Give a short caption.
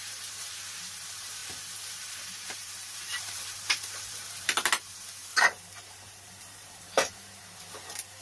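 Chicken and onion frying in a pan with a faint steady sizzle. A metal utensil scrapes and taps against the pan a handful of times.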